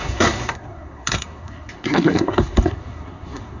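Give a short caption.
Handling noises.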